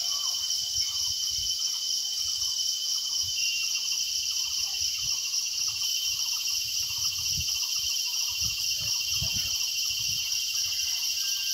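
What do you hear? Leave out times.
Steady outdoor chorus of insects chirring, a continuous high-pitched drone that holds without a break, with scattered low rumbles and thuds underneath.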